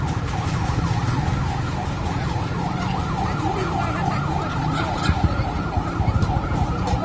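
Fire truck siren on a fast yelp, rising and falling several times a second, over the steady low rumble of the trucks' engines.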